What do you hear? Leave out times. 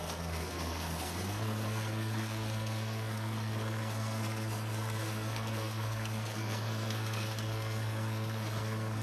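Makita 18V X2 (36V) brushless lawn mower running as it cuts very tall grass: a steady motor and blade hum over the rush of cut grass.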